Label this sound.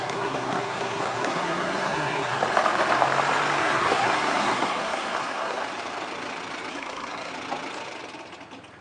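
jeep engine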